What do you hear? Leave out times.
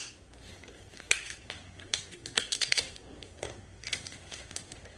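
Shell of a large cooked prawn being cracked and peeled by hand: irregular crackles, snaps and tearing as the head and shell are pulled from the meat.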